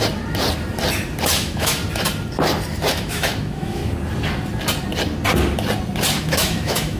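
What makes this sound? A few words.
dog brush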